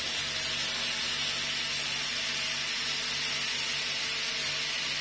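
Log sawmill running steadily: a constant motor hum under a high, even hiss.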